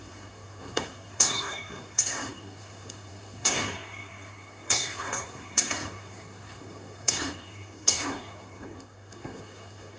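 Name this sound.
spatula in pan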